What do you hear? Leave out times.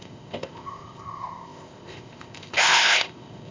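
Cordless drill spinning a dual-action polisher head with a foam pad, running free without touching a surface. Scattered handling clicks come first.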